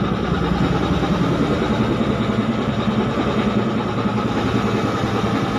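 A ship's diesel engine running steadily under way: a loud, even drone that does not change.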